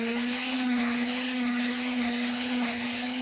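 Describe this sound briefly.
Oscillating cast saw running with a steady whine as its blade cuts through a fiberglass leg cast.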